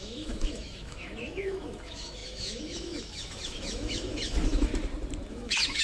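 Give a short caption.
Birds calling.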